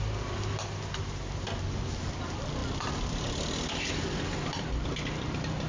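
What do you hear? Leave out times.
Metal spatula scraping and clanking against a steel wok as fried rice is stir-fried.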